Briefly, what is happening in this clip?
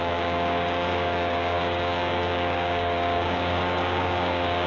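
Motor and propeller of a radio-controlled model aircraft, heard close up from a camera on board: a loud, steady buzzing drone.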